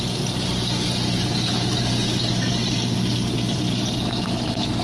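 Saltwater reef aquarium running: a steady pump hum under water trickling through the tank's circulation. A couple of faint ticks come about four and a half seconds in.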